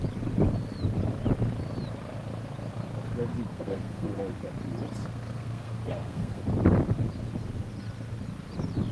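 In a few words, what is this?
jet aircraft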